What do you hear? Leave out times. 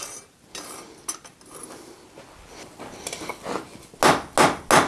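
Blacksmith's hand hammer striking red-hot steel on an anvil.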